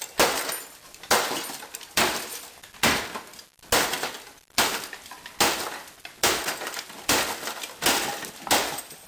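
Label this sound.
fax machine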